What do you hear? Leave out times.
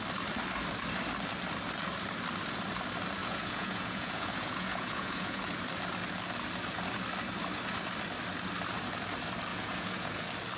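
Shop vacuum motor running steadily, pulling air up through a homemade air-column separator for cracked black walnuts.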